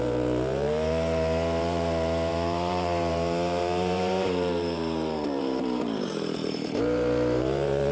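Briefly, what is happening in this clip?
Alpine Magnum trencher's Stihl two-stroke powerhead running hard under load as its cutter wheel digs through soil. The engine note wavers up and down continuously as the load changes.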